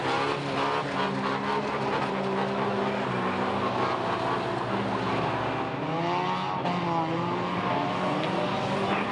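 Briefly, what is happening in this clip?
Engines of several banger-racing vans running and revving at changing pitches as they race past.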